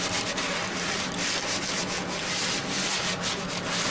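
A gravity-feed steam iron's soleplate sliding back and forth over fabric under a press sheet, a rubbing swish with each stroke, repeated every half second or so. The pieces are being pressed so the heat sets the Steam-A-Seam fusible tape.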